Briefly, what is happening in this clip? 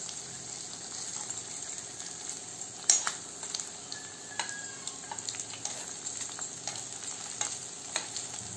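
Paneer cubes frying in hot oil in a non-stick kadhai, a steady sizzle. A few sharp knocks and scrapes come as the cubes and a steel spoon hit the pan.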